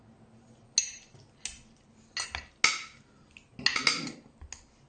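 Utensils clinking and scraping against a glass baking dish and plates as food is served, a string of sharp clinks roughly one a second.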